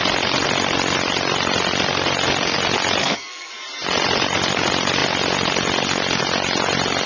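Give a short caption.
Hilti hammer drill with a 7/8-inch concrete bit drilling into a concrete floor, running steadily.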